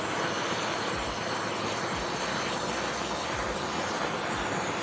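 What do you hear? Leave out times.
Oxygen-propylene cutting torch flame burning against a steel pipe: a loud, steady rushing hiss as the flame heats the coating off the pipe ahead of the cut.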